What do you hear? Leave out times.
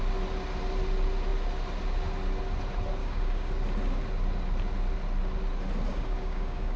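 Chiltern Railways Class 172 Turbostar diesel multiple unit pulling out, its underfloor diesel engines giving a steady multi-tone drone over a low rumble. The sound eases a little as the train moves away.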